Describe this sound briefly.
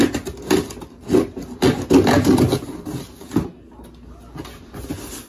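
Cardboard shipping box being handled and picked open at a corner.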